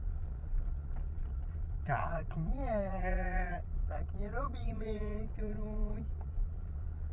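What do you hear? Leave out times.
Car cabin noise while driving.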